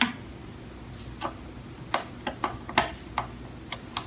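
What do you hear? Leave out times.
A precision screwdriver making faint, irregular small metal clicks and ticks as it fits and turns the tiny retaining screw that holds an M.2 SSD to its motherboard standoff. There are about a dozen clicks, unevenly spaced.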